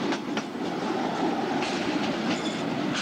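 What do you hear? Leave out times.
Narrow-gauge passenger train rolling past close by, its wheels clattering over the rail joints in a steady stream of clicks.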